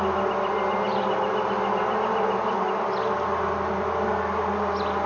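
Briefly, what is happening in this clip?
Dense, steady buzzing of a honeybee swarm.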